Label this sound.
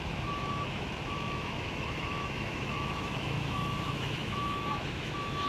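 reversing alarm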